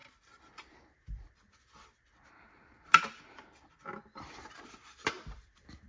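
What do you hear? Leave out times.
Radio mounting sleeve being handled while its small locking tabs are bent back by hand.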